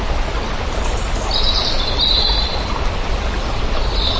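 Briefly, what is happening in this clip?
Forest ambience: birds chirping in short, scattered phrases, with a few quiet stretches between them, over a steady hiss of background noise.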